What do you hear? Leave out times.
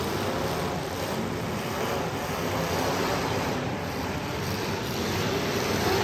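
Demolition derby cars' engines running hard, several at once, revving up and dropping back again and again so their pitch keeps rising and falling.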